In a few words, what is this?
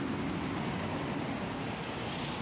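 vehicle horn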